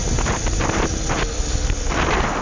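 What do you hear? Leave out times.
Vespa scooter engine revving up and down as it is ridden over rough grass, its pitch climbing and falling with the throttle. Knocks and rattles from the bumpy ground and wind on the microphone run through it.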